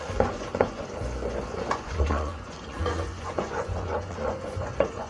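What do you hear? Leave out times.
Wooden spoon stirring thick tomato sauce in an aluminium pot, with irregular soft scrapes, clicks and knocks of the spoon on the pot and the sauce.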